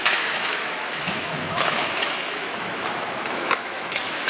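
About four sharp thuds spread over a few seconds, over steady background noise with the echo of a large hall.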